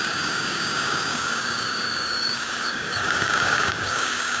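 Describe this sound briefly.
Sport motorcycle riding at speed: a steady rush of wind over the microphone.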